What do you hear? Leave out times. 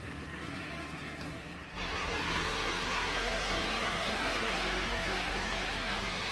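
John Deere 4066R compact tractor's three-cylinder diesel running steadily while its rear mower cuts grass on a slope.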